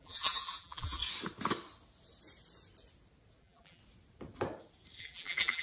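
Hard plastic pineapple-shaped containers being handled and pulled open: several bursts of rattling, crinkling plastic handling noise, with a short sharp click about four and a half seconds in.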